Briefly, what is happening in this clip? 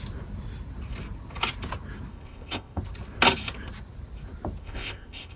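Hobby knife cutting out a small gun port in a wooden model ship hull: faint, irregular clicks and short scrapes as the blade picks into the wood.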